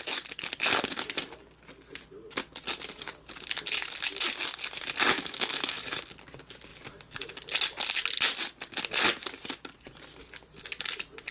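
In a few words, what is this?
card pack wrapper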